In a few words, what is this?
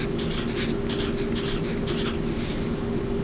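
marker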